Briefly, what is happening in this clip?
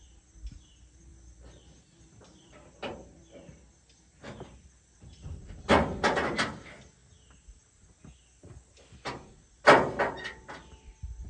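Dump trailer's crank-operated roll tarp being cranked over a load of construction trash.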